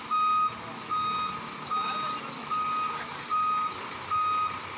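Reversing alarm of a Sinotruk HOWO tractor truck beeping as the truck backs up: one short, high, steady beep about every 0.8 seconds.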